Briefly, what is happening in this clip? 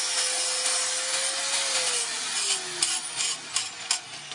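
Angle grinder with a flap disc grinding a steel knife blade, its motor running at a steady pitch.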